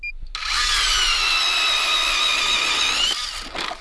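24-volt lithium electric ice auger drilling a hole through lake ice: a steady high motor whine over a rasping hiss. It starts about half a second in, after a brief high beep, and rises in pitch just before it stops near the end.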